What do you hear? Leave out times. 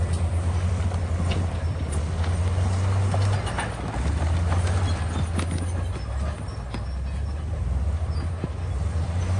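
Komatsu D68E bulldozer working: its diesel engine runs with a deep, steady note that shifts as the load changes, under a continuous clatter of tracks and pushed rock.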